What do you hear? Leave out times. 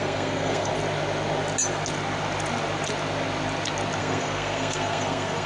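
Gas stove burner running steadily under instant noodles bubbling at the boil in a coconut shell, with a few small sharp pops and crackles.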